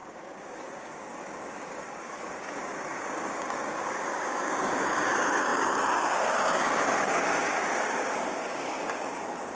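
A road vehicle passing by, its tyre and engine noise growing steadily louder, peaking about two thirds of the way through and then fading away.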